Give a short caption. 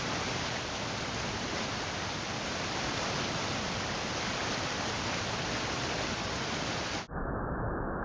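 Rushing water of a small woodland waterfall cascading over boulders, as a steady, even rush.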